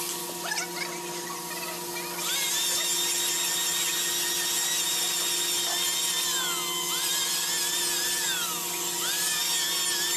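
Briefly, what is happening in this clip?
High-pitched whine of a handheld electric power tool, its pitch repeatedly rising and falling as it speeds up and slows down. Beneath it is a steady hum of workshop machinery.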